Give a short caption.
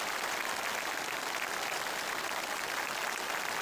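Massed applause from a large crowd of uniformed soldiers and officers.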